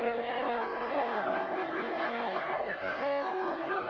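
Many people talking at once: a steady jumble of overlapping conversation, with no single voice standing out.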